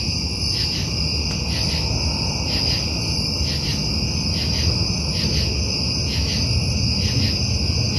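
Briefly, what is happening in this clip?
A steady low industrial rumble from a metal-casting plant, carrying at night, with crickets chirping over it in an even, pulsing high-pitched chorus.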